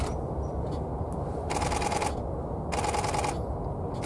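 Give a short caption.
Camera shutters firing in rapid bursts of continuous shooting.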